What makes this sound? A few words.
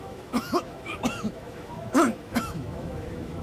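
cough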